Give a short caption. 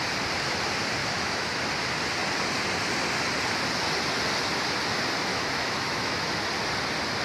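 Muddy floodwater of the Saptakoshi (Koshi) River rushing and churning through the Koshi Barrage in flood: a loud, steady rush of turbulent water.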